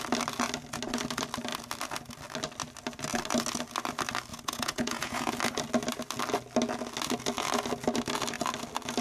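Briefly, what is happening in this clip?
Experimental improvisation on violas with added objects: a dense, uneven stream of quick clicks and taps over a steady low sustained tone.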